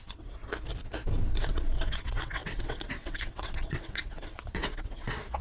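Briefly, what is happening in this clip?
Close-miked chewing and crunching as a person eats by hand, with the crisp crunch of raw cabbage leaf among mouthfuls of rice.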